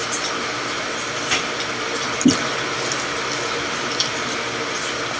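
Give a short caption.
Close-up eating sounds: a man chewing and smacking his lips as he eats rice by hand, with scattered light clicks and knocks of fingers and food against the plate.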